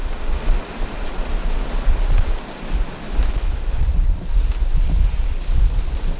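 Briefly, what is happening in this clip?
Heavy wind buffeting the microphone of a camera mounted on the outside of a moving vehicle.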